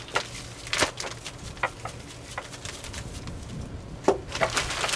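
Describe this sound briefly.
Scattered light clicks and rattles from a spice shaker being shaken over an open plastic zip-top bag of raw meat and onion.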